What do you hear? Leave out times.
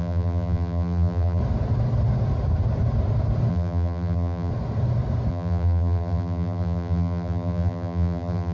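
Bard 2.5-ton wall-hung heat pump running steadily in heat mode: an even low hum from the compressor with the rush of air through the unit's louvered grille.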